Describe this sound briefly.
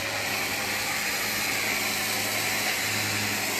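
Pressure washer's high-pressure water jet hissing against a fibreglass boat hull as barnacles are blasted off, over the steady hum of the washer's pump motor.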